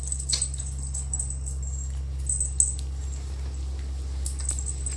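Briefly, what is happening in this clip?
Puppies feeding: many small wet clicks of lapping and chewing, with short faint high squeaks, over a steady low hum.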